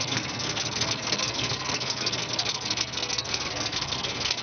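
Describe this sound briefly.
Six-cylinder Buda gasoline engine of a Plymouth JLB industrial locomotive idling steadily, with a fast, even ticking over a constant low hum.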